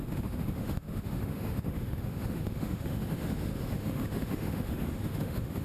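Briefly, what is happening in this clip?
Motorcycle riding steadily at road speed: loud wind rush buffeting the bike-mounted camera's microphone, mixed with engine and road noise, with a faint steady hum.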